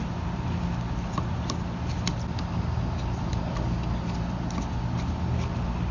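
Screwdriver turning out the float-bowl screws on the bottom of an S&S Super E carburetor: scattered faint clicks and ticks of metal on metal, over a steady low hum.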